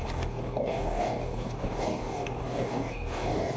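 Ski-Doo two-stroke E-TEC snowmobile engine idling steadily, with its reverse warning beeper starting a short high beep near the end.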